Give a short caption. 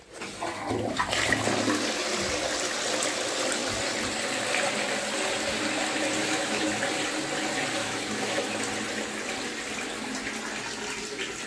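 Flushometer-valve toilet flushing.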